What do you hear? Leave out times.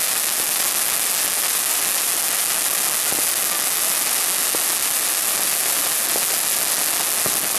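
Ground fountain firework spraying sparks: a steady, even hiss with a few faint crackles scattered through it.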